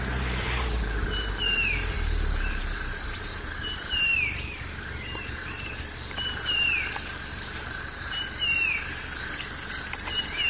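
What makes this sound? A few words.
bird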